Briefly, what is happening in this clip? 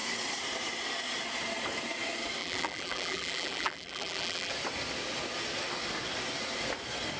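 Goods train of old wooden wagons and a brake van rolling past, its steel wheels squealing in long held tones over a steady rumble.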